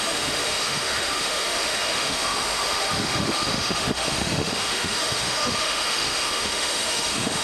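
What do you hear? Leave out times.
Jet airliner engines whining steadily over a continuous rushing roar.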